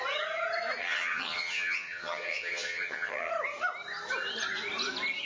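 White-rumped shama singing a dense, continuous run of loud whistles and chattering phrases, with several songs overlapping at once.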